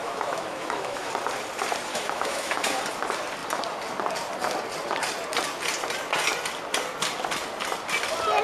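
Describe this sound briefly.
Footsteps of several passing pedestrians on hard paving tiles.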